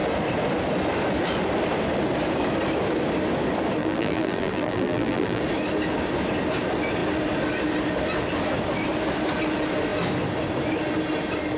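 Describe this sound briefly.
Freight cars rolling past on curving track: steady rumble and clickety-clack of the wheels, with a faint steady wheel squeal.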